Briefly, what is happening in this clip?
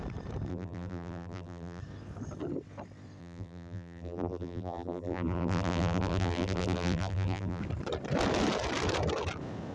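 Wind rushing over the microphone of a phone carried on a moving motorcycle, over the motorcycle's running and tyre noise on a wet road.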